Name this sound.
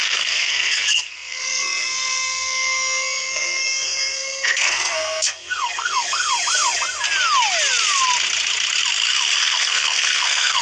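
siren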